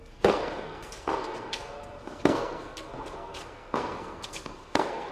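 Tennis rally in an indoor hall: a serve struck with a sharp pop under half a second in, then racket hits and ball bounces trading back and forth, each impact followed by a ringing echo off the hall. The serve and two later shots by the near player are the loudest hits.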